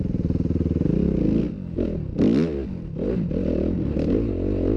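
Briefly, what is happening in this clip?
Dirt bike engine revving up and down over and over as it is ridden, with rattles and knocks from the bike.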